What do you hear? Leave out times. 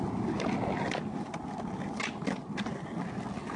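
Skateboard wheels rolling over rough concrete and asphalt, broken by about ten sharp clacks and knocks of the board popping, landing and striking edges.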